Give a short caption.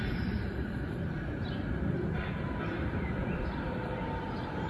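Berlin S-Bahn electric train approaching: a steady low rumble.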